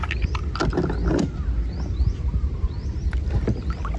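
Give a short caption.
Toy cars clicking and knocking as they are handled and set down on a wet surface.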